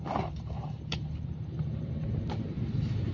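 Packaging being handled as a tripod is taken out of its cardboard box and plastic bag: short crinkles and rustles, with a sharp click about a second in. A steady low hum runs underneath.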